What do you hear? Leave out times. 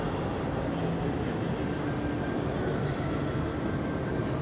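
Steady background noise of a large railway station concourse, with the rumble of trains and faint held tones in it.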